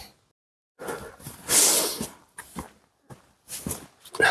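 Footsteps crunching in snow on a forest trail: a hiker walking with a heavy pack, in irregular steps with short gaps between them.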